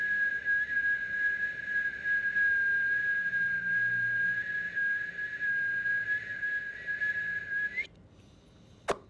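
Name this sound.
whistle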